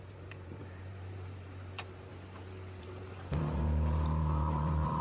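A boat's long-tail motor idling with a low steady hum, then throttled up suddenly about three and a half seconds in and running loud and steady. A single sharp click about two seconds in.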